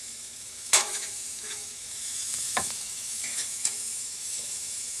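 T-bone steaks topped with butter sizzling steadily on a Blackstone 36-inch flat-top griddle. A sharp clack of the metal spatula against the steel griddle top comes about a second in, the loudest sound, with lighter clinks near the three-second mark.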